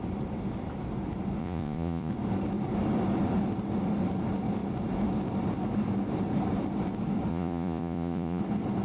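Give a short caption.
Jet airliner cabin noise as heard by a window-seat passenger: steady engine and airflow noise on short final.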